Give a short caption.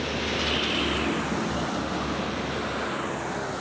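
A heavy fuel tanker truck passing close on the road.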